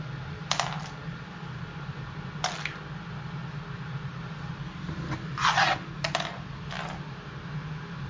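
Small hard plastic toys clicking and clattering in their plastic case, in short irregular knocks with the longest, loudest clatter a little past the middle. A steady low hum runs underneath.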